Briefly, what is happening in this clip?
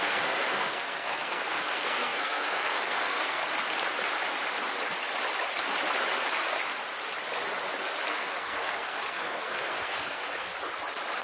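Sea waves washing on the shore: a steady rush of water that swells and eases slowly.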